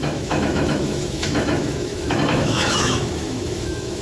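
A spoon scraping and stirring in a skillet of frying vegetables, with a few light knocks and a longer rasping scrape about two and a half seconds in.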